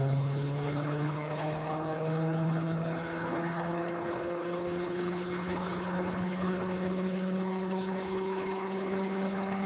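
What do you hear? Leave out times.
Stinson L-1's Lycoming R-680 nine-cylinder radial being started: a click.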